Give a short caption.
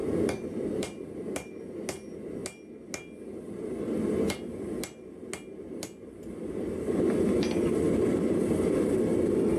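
Blacksmith's hand hammer striking hot steel on an anvil.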